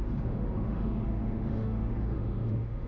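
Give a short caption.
VW Golf 7.5 GTI TCR's turbocharged four-cylinder engine under hard driving, heard from inside the car over tyre and road noise.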